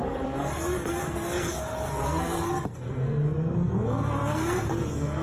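Drift cars' engines revving up and down with tyre squeal. The sound breaks off abruptly about halfway through, then engines rev louder and closer.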